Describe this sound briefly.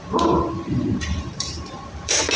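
Kitchen knife clinking and scraping against a stainless steel plate as a soft block of fresh paneer is cut.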